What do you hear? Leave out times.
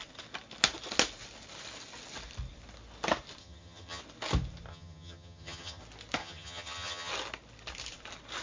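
Plastic shrink-wrap being torn off a 2018 Topps Chrome Baseball jumbo card box and crumpled, a run of sharp crackles and snaps, while the box is opened and its foil packs handled.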